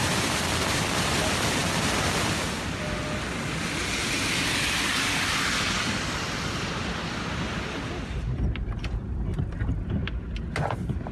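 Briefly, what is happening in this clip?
Rushing floodwater: a river in spate gives a steady, loud roar.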